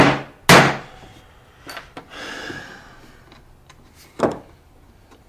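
Claw hammer driving a nail into a wooden board on a workbench: four quick blows about half a second apart, then a single lighter blow about four seconds in.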